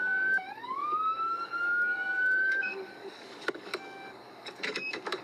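Police car siren wailing in two slow rising sweeps that hold near the top, then cutting off about two and a half seconds in, sounding to pull a car over for a traffic stop. A few sharp clicks follow.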